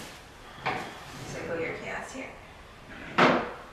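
Kitchen cabinet being opened and shut: a short knock about a second in, then a louder, longer knock with a brief ring-out about three and a half seconds in.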